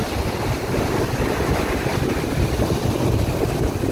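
Wind buffeting the microphone over the steady wash of the sea at the shoreline.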